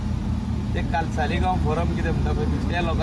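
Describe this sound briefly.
An engine idling with a steady low rumble, under intermittent talking voices.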